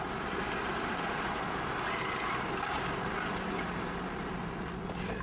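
Car engine idling, heard from inside the car, a steady low hum. About one and a half to two and a half seconds in, a brief faint whir and a click as the pay kiosk's bill acceptor draws in a banknote.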